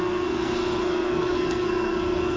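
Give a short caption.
Steady hum of a running electric motor: a single droning tone over a low hiss.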